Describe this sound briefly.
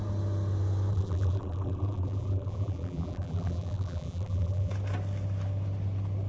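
An engine running steadily.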